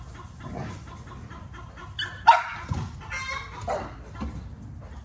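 Backyard chickens clucking and squawking, frightened by dogs moving about the yard: a handful of separate calls, the loudest and sharpest a little under two and a half seconds in.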